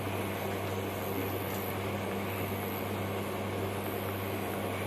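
Induction cooktop running with a steady hum and hiss under a pan of tamarind and mint water that is heating toward a boil.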